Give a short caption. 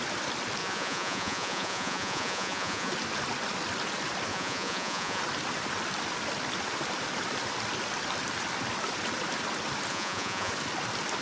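Small, shallow natural stream running over a little cascade: a steady, unbroken rush and babble of flowing water.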